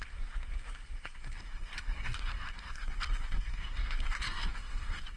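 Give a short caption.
Mountain bike riding fast down a dirt singletrack: tyres rolling over loose dirt and leaf litter.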